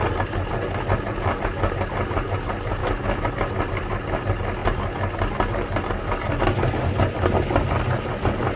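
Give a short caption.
Motor-driven meat grinder running steadily as it crushes hard colourful cookies into crumbs.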